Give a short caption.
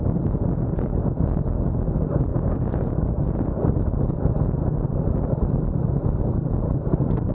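Steady wind rumble on a road bike's handlebar-mounted camera microphone while riding fast downhill, mixed with tyre noise on the tarmac.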